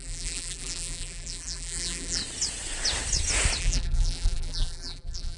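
A bird calling in a rapid run of short, high, falling chirps, several a second, over a low rumble. A sharp click near the end.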